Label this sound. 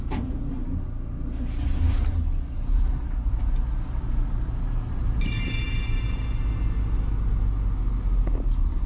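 engine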